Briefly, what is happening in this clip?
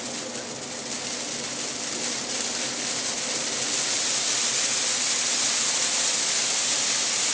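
A dry Christmas tree burning fast.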